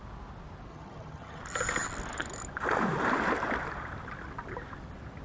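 A hooked pike thrashing and splashing at the water's surface while being played on a rod, the loudest splash about two and a half seconds in. It is preceded by a high-pitched buzz lasting about a second.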